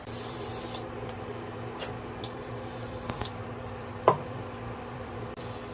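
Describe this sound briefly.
Light kitchen handling sounds: a few soft clicks and taps.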